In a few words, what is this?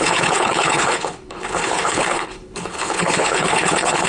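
sewing machine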